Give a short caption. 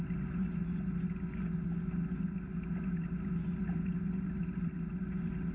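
21-foot Chaparral H2O bowrider's engine running steadily at cruising speed, a constant low drone mixed with the rush of water and wind as the hull runs across the lake.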